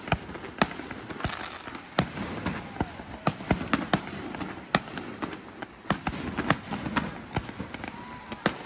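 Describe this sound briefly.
Fireworks display.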